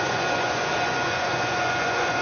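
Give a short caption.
GE H80 turboprop engine of a DHC-3 Otter seaplane running steadily, heard from inside the cockpit, with a steady whine over the engine and propeller noise.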